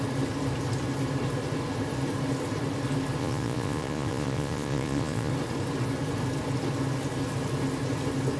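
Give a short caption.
Cornstarch-coated chicken pieces sizzling steadily as they fry in oil in a wok, over a steady low hum.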